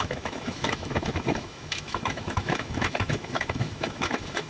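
Irregular light metallic clicks and taps of needle-nose pliers working at a nut in a control hole of an amplifier's metal front panel.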